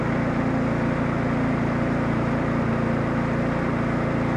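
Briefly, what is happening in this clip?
Briggs & Stratton Classic single-cylinder four-stroke engine on a rotary push lawnmower running steadily at a constant speed.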